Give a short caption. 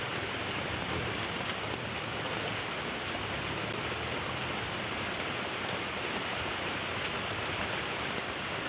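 Steady rain falling on hard surfaces.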